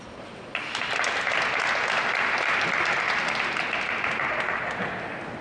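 A small audience applauding, with individual hand claps audible. It starts suddenly about half a second in and fades away over the next few seconds.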